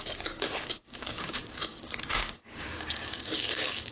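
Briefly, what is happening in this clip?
Close-miked crunching and chewing of fried chicken wings: many sharp, crisp crunches as the breaded skin is bitten and chewed. The audio is broken by several brief, abrupt silent gaps.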